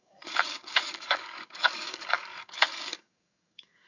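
A Baby Alive doll chewing on a feeding spoon: a rhythmic munching sound with crisp clicks about twice a second, starting about half a second in and stopping about three seconds in.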